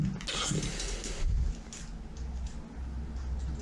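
A few light clicks and handling noise as multimeter test probes and their leads are handled and pressed onto the terminals of an oven fan heating element, then a faint low rumble of handling.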